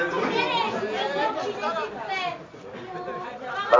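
Spectators' chatter close to the microphone: several voices talking, easing off briefly about three seconds in.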